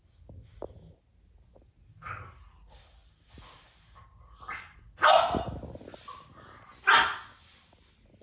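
A French bulldog and a Yorkshire terrier squabbling over a plush toy, with quieter noises early on and then two loud, sharp barks about two seconds apart in the second half.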